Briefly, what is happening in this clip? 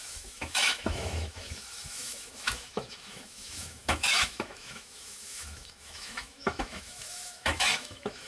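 Scattered clinks and knocks of pots and dishes, with goats bleating now and then.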